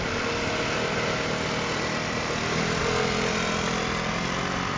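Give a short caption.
Road traffic going by.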